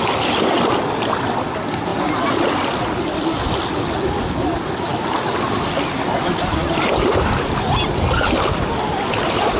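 A steady rush of water, with people's voices faintly in the background.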